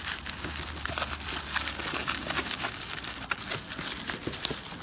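Bubble wrap crinkling and crackling as a wrapped package is handled and pulled out of a cardboard box, a dense run of small crackles and rustles.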